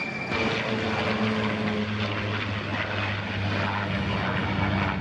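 de Havilland Vampire jet trainer's Goblin turbojet: a steady high whine, then, about half a second in, a louder broad roar with a steady low hum beneath as it passes low.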